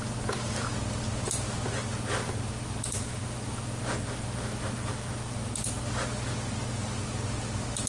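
Computer mouse clicking now and then, about seven clicks with two quick double-clicks, over a steady low hum.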